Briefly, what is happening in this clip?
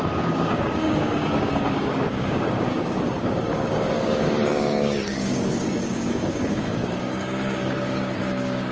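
Yamaha RX-King 2007's two-stroke single-cylinder engine running under way through its stock catalytic-converter muffler, with wind buffeting the microphone.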